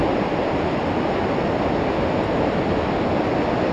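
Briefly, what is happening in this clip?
Fast river water rushing through a narrow rock gorge: a steady white-water noise.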